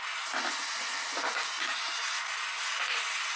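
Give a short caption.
Small handheld butane torch hissing steadily as its flame is played over a wooden axe handle, with scattered sharp clicks and crackles.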